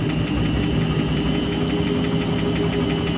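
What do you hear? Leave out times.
Top-loading washing machine spinning its tub: a steady motor hum and whine whose pitch creeps slowly upward, typical of the spin cycle.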